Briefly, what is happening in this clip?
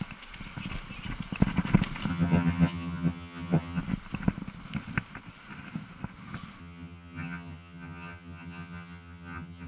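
E-bike riding along with a steady running whirr.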